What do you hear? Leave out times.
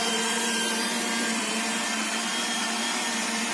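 Moulinex electric meat grinder running and mincing raw beef and pork, its motor whining steadily.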